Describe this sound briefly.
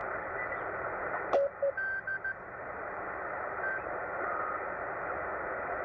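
Tecsun PL-990x shortwave receiver in lower sideband being tuned by hand up the 40-metre amateur band. Its speaker gives a steady rush of band noise with short whistling tones of signals sliding past and a few sharp clicks.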